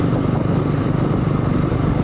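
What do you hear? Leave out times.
Motorcycle engine running at a steady cruise, heard from the rider's seat, with road and wind noise.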